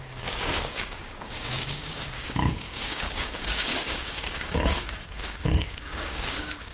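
A pig grunting in short, single grunts, four times, as it roots with its snout through rustling straw bedding.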